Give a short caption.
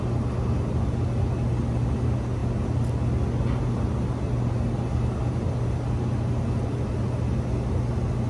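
Steady low mechanical hum that runs on without change, with a few faint soft clicks above it.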